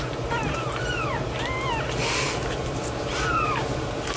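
Newborn kittens mewing: a quick series of about a dozen short, high mews, each rising and falling in pitch. There is a brief rustle just past halfway.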